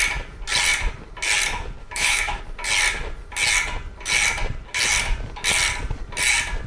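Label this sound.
socket wrench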